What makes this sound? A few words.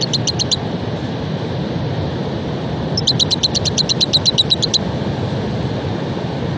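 lovebird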